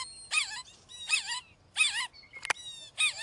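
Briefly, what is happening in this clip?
Songbirds singing: rapid runs of quick falling chirps repeated over and over.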